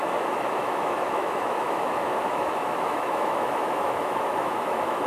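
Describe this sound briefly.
Steady, unchanging rush of airflow and engine noise inside a KC-135 tanker in flight.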